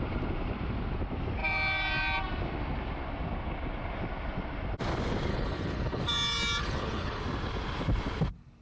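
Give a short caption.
Wind rush and engine noise of a moving motorcycle.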